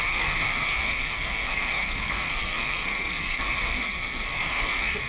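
Steady rush of water and wind as a 29er skiff sails fast, close to planing, with spray across the deck.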